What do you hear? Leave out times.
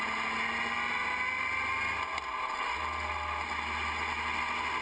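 Motorcycle engine running at road speed, its pitch drifting up and down slightly with the throttle, under heavy wind buffeting on the bike-mounted microphone.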